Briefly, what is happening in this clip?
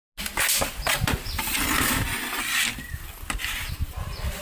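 Plastic casing of a satellite receiver box being handled as its cover is lifted off.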